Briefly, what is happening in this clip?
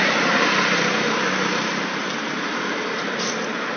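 Two road vehicles pass one after the other, each swelling and fading.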